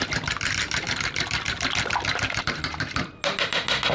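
Metal fork beating eggs in a plastic bowl: fast, even clicking of about nine or ten strokes a second, with a brief pause just over three seconds in before a few more strokes.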